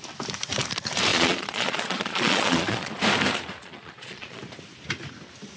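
Dry grain feed being scooped from a feed barrel and poured, a rattling hiss in a few bursts, loudest from about one to three and a half seconds in.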